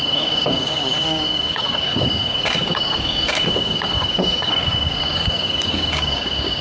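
An insect trilling on one steady high pitch without a break, with a few scattered sharp clicks over it.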